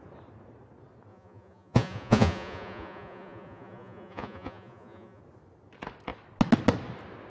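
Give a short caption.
Aerial fireworks.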